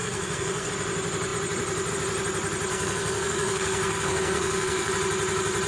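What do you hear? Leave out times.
A steady engine-like running sound with fast, even low pulsing, like an idling engine, and a steady high tone above it.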